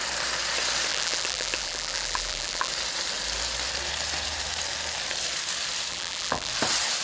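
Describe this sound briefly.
Diced onions sizzling in olive oil in a stainless steel pan, stirred with a wooden spatula.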